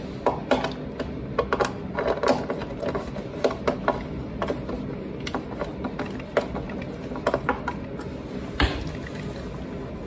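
Light, irregular clicks and taps of a small hand tool turning a screw back into a backpack blower's engine housing, with one sharper click near the end.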